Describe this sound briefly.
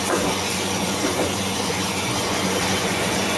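Front-loading washing machines running a wash cycle: a steady rush of water with a low motor or pump hum and a few light knocks.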